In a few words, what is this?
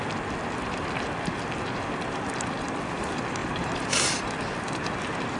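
cooking fire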